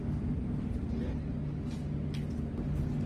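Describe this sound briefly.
Steady low engine-like drone from distant machinery or traffic, humming on a constant pitch, with a few faint short ticks on top.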